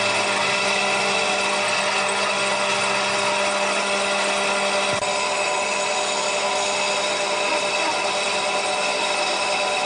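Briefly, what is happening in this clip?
Bandsaw running and cutting through a thick softwood block: a steady motor hum with several steady tones under the hiss of the blade in the wood.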